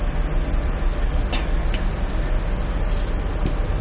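Wind buffeting the microphone on an open ship's deck: a loud, steady low rumble that wavers unevenly in strength.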